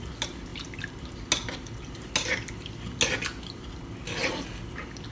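A wooden pestle mashing and stirring a wet, brothy fish-and-eggplant mixture in a mortar, with soft, wet knocks roughly once a second.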